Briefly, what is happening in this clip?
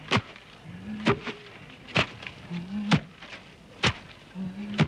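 Onions being pounded into a pulp by hand.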